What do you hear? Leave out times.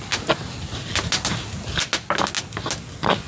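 A pestle grinding a chilli paste in a terracotta cobek mortar, with irregular scrapes and sharp taps against the clay.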